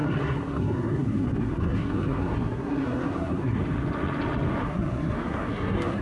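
Freight train of covered hopper wagons rolling slowly past: a steady low rumble of wheels on rail, with a steady hum running through it.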